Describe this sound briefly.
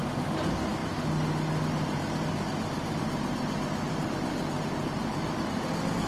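Mack LE garbage truck's diesel engine revving up to drive the hydraulics as the front-loader arms lift the Heil carry can over the cab to dump it into the body and lower it again, with a hydraulic whine rising and falling.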